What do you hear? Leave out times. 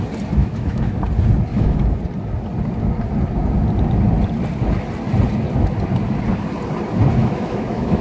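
Cabin noise of a Nissan Pathfinder driving slowly on a gravel road: a low, uneven rumble of tyres on gravel and bumps, with the engine underneath.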